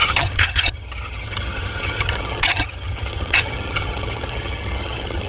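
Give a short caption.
Dry dead fan-palm fronds and trunk fibre crackling and scraping as a climber pushes through the frond skirt, with sharp snaps now and then.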